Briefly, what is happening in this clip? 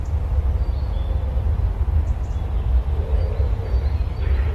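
Woodland ambience: a low steady rumble.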